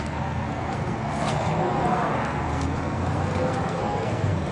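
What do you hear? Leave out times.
Road traffic close by.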